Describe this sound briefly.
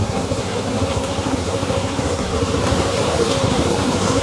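A dense mass of wild honeybees buzzing steadily around their opened nest.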